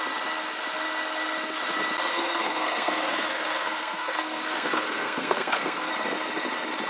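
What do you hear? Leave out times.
Band saw running and cutting curves through a thick wooden board: a steady machine hum under the rasp of the blade in the wood, broken by a few very short dropouts.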